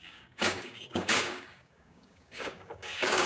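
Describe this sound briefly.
Several short bursts of knocking and scraping from a tool and plastic bumper trim being handled while bolts are fitted at the top of a car's front bumper.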